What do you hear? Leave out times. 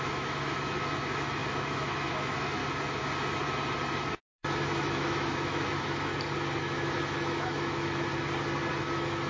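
Engine-driven fire-service equipment running steadily: a constant drone with a few high, steady whining tones.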